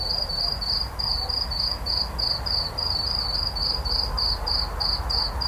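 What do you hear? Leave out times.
A night insect chirping on one high pitch in a steady run of evenly spaced pulses, over a faint low rumble.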